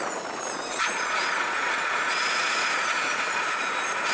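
Electric angle grinder with an abrasive disc running against flat steel sheet-metal plates, a steady high whine and grinding hiss. The grinding note grows harsher about a second in as the disc bites into the metal.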